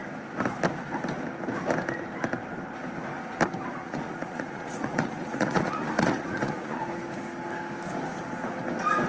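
Inside a 115-series electric train car while it runs: a steady hum from the running gear under irregular clicks and rattles from the car body and the rails.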